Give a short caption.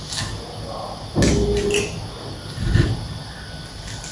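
Mostly near silence, with a few faint, scattered taps and clicks of a fork and knife against a plate as prickly pear fruit is cut up.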